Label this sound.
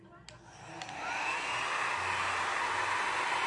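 hair dryer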